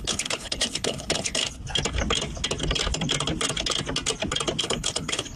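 Ratchet wrench clicking rapidly and irregularly as new nuts are run down onto the ball-joint studs of a front steering knuckle.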